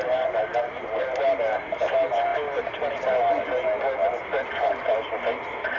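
Muffled, narrow-sounding voice chatter over an air-band radio scanner, with a steady high whine underneath from the Lockheed U-2S's jet engine running on the runway.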